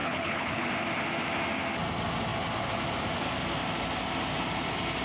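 Yanmar AW6120 rice combine harvester running, a loud steady engine and machinery drone, with an abrupt change in tone and more low rumble about two seconds in.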